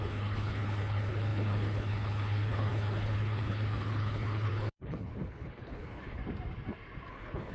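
Vehicle on the move: steady engine and road noise with a strong low hum, cut off abruptly about four and a half seconds in, then quieter irregular knocking and rattling.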